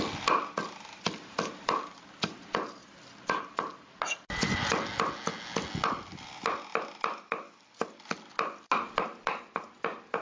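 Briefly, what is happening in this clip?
Cleaver chopping raw meat on a wooden chopping board.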